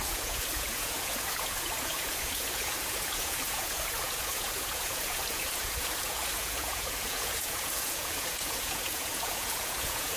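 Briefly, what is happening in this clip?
Shallow stream running over rocks, a steady rush of water, with a few faint clicks and brief low bumps.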